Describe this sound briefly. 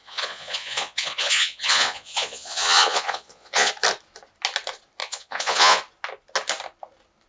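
Plastic packaging bag being slit with a utility knife and opened by hand, crinkling and rustling in irregular bursts.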